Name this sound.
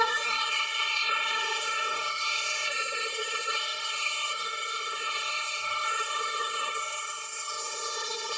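siren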